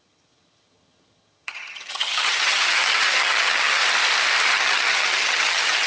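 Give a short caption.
Audience applauding in a concert hall.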